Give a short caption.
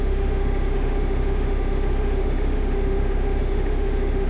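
Diesel engine and hydraulic drive of a truck-mounted concrete boom pump running at a steady idle, a constant hum with a few steady tones.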